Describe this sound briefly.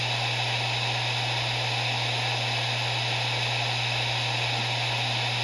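Maxtor MaXLine Plus II 7Y250M0 7200 RPM hard drive spinning steadily at full speed: a constant low hum with an even airy hiss, unchanging throughout.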